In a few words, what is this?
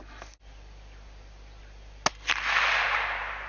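rifle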